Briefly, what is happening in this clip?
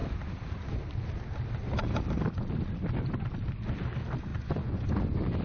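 Wind buffeting a helmet-mounted camera's microphone at speed: a steady low rumble with scattered light ticks through it.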